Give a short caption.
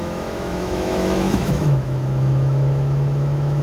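Škoda Favorit 135L's 1.3-litre carburettor four-cylinder engine accelerating flat out from a standstill, heard from inside the cabin.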